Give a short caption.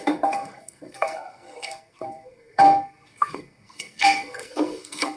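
Wooden spatula stirring rice and peas in an aluminium pressure cooker, knocking against the pot's sides in a series of irregular clunks, each ringing briefly.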